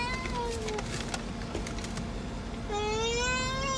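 A young child whining in long, drawn-out high-pitched cries, twice: the first trails off with a falling pitch about a second in, the second starts near the end.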